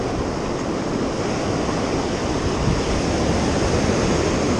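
Ocean surf breaking and washing up the beach at the waterline, a steady rush of waves that swells slightly in the second half.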